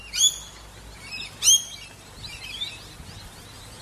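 A bird calling: two short, loud calls about a second and a quarter apart, with softer chirping between them, over a low steady rumble.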